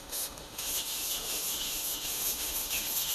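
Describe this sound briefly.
Hand wet sanding of a freshly clear-coated car bumper with 2000-grit wet-and-dry paper: a steady, gently pulsing rubbing hiss as the wet paper is stroked back and forth over the paint to flat it before polishing.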